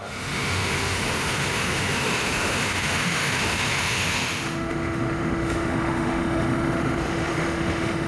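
Mini excavator's engine running with a loud, hissing machine noise. About five seconds in it drops to a quieter steady machine noise carrying a faint steady hum.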